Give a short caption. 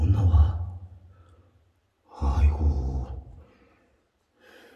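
A man sighing and breathing hard.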